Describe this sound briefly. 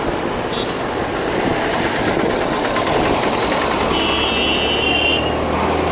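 Motor scooter being ridden along a street: continuous wind and road noise.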